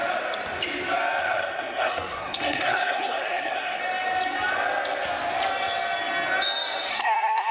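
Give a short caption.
Basketball game sound in a gymnasium: a basketball bouncing on the hardwood court amid many spectators' voices and shouts, echoing in the large hall.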